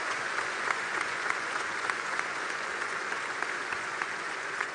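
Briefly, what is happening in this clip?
A large audience applauding.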